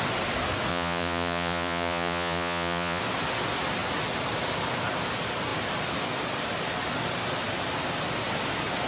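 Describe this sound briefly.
Heavy downpour: rain pouring down in a steady, dense hiss.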